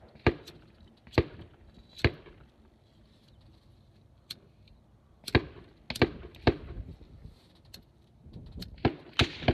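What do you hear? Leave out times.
Wind buffeting the microphone.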